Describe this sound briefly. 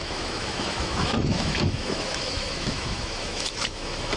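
Keys jangling, with scattered clicks and rattles coming and going.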